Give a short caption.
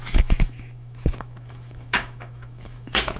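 A deck of tarot cards being handled and shuffled on a table.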